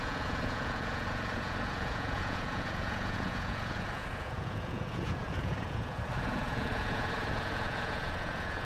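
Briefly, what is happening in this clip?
Royal Enfield Classic 350's single-cylinder engine running steadily as the motorcycle rides along, heard from an onboard camera, with road and wind noise underneath.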